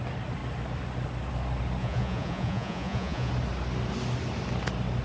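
An engine running steadily, a low droning hum.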